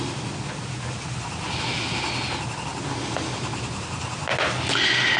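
A coloured pencil shades softly on paper, with a faint scratching stroke about one and a half seconds in lasting nearly a second. Near the end come a couple of sharp clicks and knocks.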